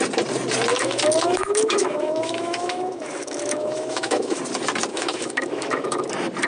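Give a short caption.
Scattered small metallic clicks and clinks of a socket, extension and ratchet being worked on the connecting-rod bolts of an LS V8's bottom end, with a few faint rising and falling tones under them.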